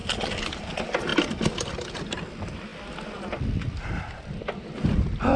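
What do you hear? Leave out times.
Electric mountain bike riding fast over a sandy dirt trail: wind buffeting the microphone, with tyre noise and repeated clicks and rattles from the bike jolting over bumps.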